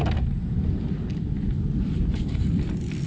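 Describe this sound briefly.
Steady low rumble of wind buffeting the microphone outdoors.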